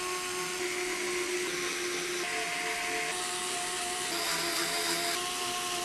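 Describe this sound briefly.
Small electric screwdriver whirring as it drives screws through a radiator bracket into an AIO radiator, its pitch stepping up or down several times.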